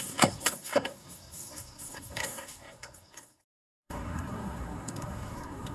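Metal clicks and knocks as an aluminium engine mount bracket is handled and fitted against the engine. After a brief silent gap about three and a half seconds in, a steady low hum with a few light taps follows.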